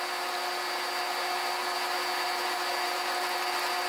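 A small handheld electric mixer motor running steadily with a fixed whine, stirring a cup of epoxy primer mixed with activator and reducer; it grows slightly louder toward the end.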